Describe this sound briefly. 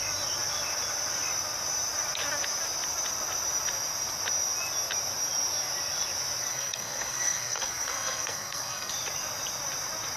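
Steady high-pitched chirring of insects.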